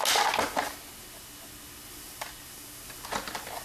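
Handling noise from a small rubbery toy pistol being picked up and brought forward: a short burst of rustling and clicks in the first second, then faint room hum with a few soft clicks near the end.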